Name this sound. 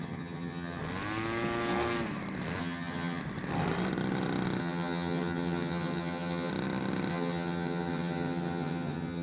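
model aircraft engine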